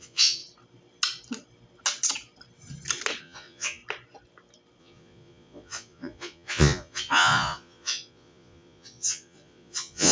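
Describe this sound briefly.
Close-miked mouth sounds of someone eating fufu with ogbono soup: irregular wet chewing and lip smacks.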